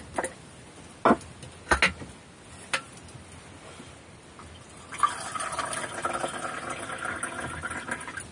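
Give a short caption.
Eating instant noodles from a cup: a utensil clicking and scraping against the cup, with a few short louder eating noises.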